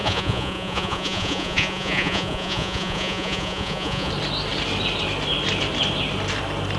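Crisp fried bread crust crackling with a few sharp clicks as it is torn apart by hand, over a low steady hum. Faint high chirping runs in the background.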